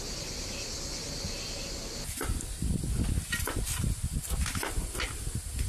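A steady high hiss-like buzz for about two seconds, which stops abruptly. A run of sharp knocks and clicks at uneven intervals follows, several of them loud.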